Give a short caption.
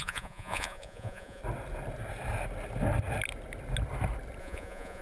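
Sea water sloshing and gurgling against a fishing boat, over a steady low rumble, with irregular louder splashes and knocks.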